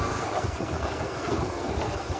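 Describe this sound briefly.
Motorcycle riding along a rough gravel road: a low, steady engine rumble mixed with wind buffeting the microphone.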